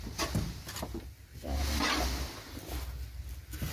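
Digging in stony soil with a hand tool: a few light knocks, then one longer rasping scrape about one and a half seconds in.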